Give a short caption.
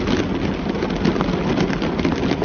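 Gentle rain pattering on a car's windscreen and body, heard from inside the car: a steady, dense patter of small drop ticks.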